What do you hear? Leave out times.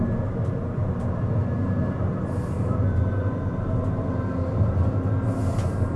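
Siemens Avenio low-floor tram running on street track: a steady rumble of wheels on rail, with a whine from the electric traction drive that drifts up and down in pitch.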